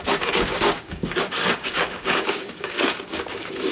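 A knife cutting down through a head of green cabbage: the tight, crisp leaves crunch and crack in a quick series of snaps, several a second.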